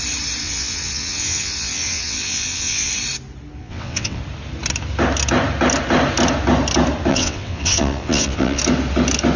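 Aerosol spray hissing steadily for about four seconds, with a faint whistle in it, then cutting off suddenly. After a short lull, a rhythmic clicking beat follows, about three strokes a second.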